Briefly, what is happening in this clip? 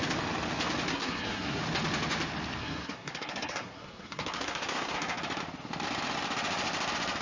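Sikorsky UH-60 Black Hawk helicopters flying low past, the four-blade main rotor beating rapidly over the twin turbine engines.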